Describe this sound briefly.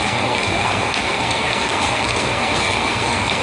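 Miniature dachshund puppies eating dry kibble from a stainless steel bowl: many small irregular crunches and clinks of pieces against the metal over a steady hiss.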